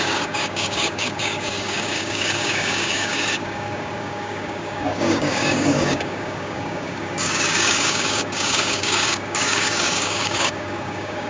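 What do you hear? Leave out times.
Wood lathe running with a steady motor hum while a hand-held turning chisel shaves the spinning jackfruit-wood vase blank. The cutting comes as a scraping, rasping noise in several bursts between quieter spells.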